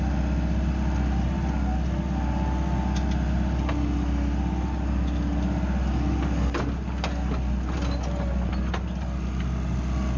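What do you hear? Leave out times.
Wacker Neuson 901s skid steer loader's 50 kW diesel engine running steadily, heard from inside the cab.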